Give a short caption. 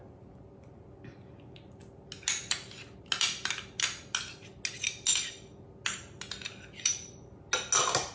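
A spoon clinking and scraping against small ceramic bowls and a glass mixing bowl as sauces and spices are tipped in, with the small bowls set down and stacked.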